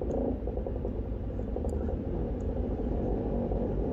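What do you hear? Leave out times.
EcoTech VorTech MP10 QuietDrive propeller pump running underwater in an aquarium, its motor hum and churning water growing louder as the speed is stepped up on its controller. A few faint clicks come from the controller's buttons.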